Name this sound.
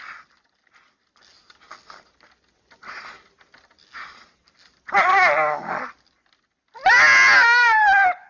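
dog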